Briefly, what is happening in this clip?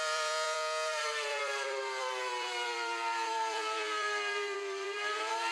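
Model 5T mechanical outdoor warning siren sounding the wavering Attack signal.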